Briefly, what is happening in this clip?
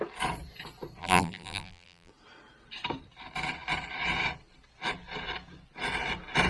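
Hand carving chisel shaving cottonwood bark: a run of short, scraping cuts with brief pauses between them.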